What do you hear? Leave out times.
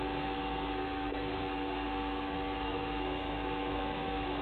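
Steady electrical hum made of several steady tones, with a faint hiss and a couple of faint clicks.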